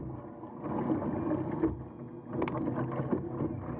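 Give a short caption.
OSY-400 racing hydroplane's outboard engine running slowly at low revs while the boat creeps along, with water splashing at the hull and a few knocks.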